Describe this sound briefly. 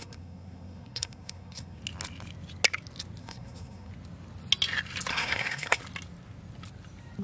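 Hard-boiled eggs handled out of a clay pot of water and set down on a steel plate: scattered clinks, taps and knocks, with a couple of stretches of rustling and crunching.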